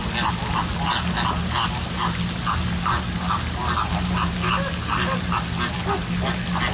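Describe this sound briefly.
A flock of flamingos and ducks calling nonstop.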